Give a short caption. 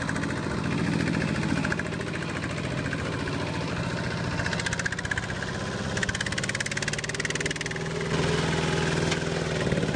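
Two-wheel walking tractor's single-cylinder diesel engine running under load as it drives through deep mud, with a fast, even firing beat.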